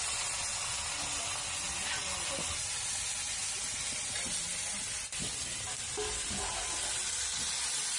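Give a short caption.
Masala paste and pieces of shol fish and brinjal sizzling in hot oil in an iron kadai over a wood fire, with a metal spatula stirring and scraping against the pan.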